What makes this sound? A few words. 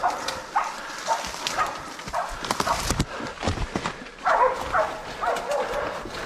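dog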